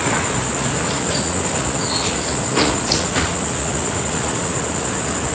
the AC unit flapping and grinding over a small patch marked off for the smokers